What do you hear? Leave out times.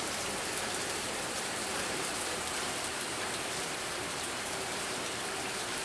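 Steady heavy rain falling on corrugated roofing: an even hiss dense with small, sharp drop taps.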